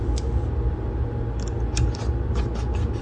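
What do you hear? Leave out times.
Mostly quiet.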